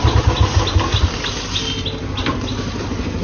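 Royal Enfield single-cylinder motorcycle engine running as the bike rides up, its strong low pulsing beat dropping to a quieter steady idle about a second in. Birds chirp in quick repeated notes throughout.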